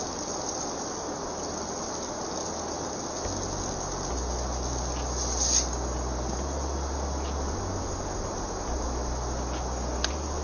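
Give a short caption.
Steady high-pitched insect chorus over the rush of a fast-flowing river, with a few sharp clicks from handling a plastic bait feeder.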